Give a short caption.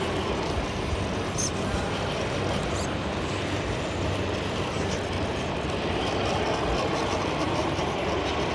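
Electric drive of an RC scale crawler, motor and gears whirring steadily under load as it climbs a dirt trail.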